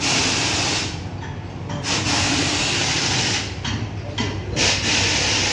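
Compressed air hissing in repeated bursts, each lasting from about half a second to a second and a half with short breaks between them, over a steady low hum.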